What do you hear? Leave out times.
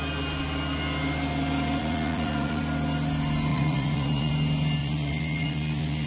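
Kubota BX23S compact tractor's three-cylinder diesel engine running at a steady speed as the tractor drives back and forth.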